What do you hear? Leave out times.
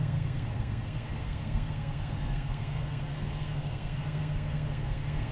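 Tractor engine running steadily under load, heard from inside the cab, as it pulls a reversible plough through the soil.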